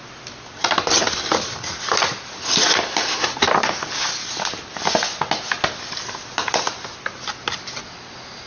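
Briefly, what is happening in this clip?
Measuring cup scooping and scraping through bread flour in a paper flour bag, with the paper crinkling.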